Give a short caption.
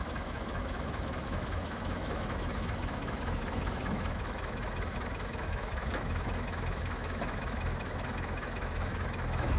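1923 Leyland SG7 bus's petrol engine idling steadily.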